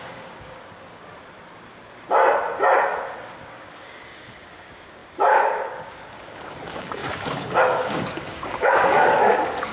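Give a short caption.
A dog barking, with the barks ringing on after each one.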